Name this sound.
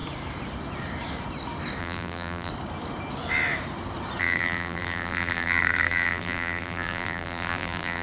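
bird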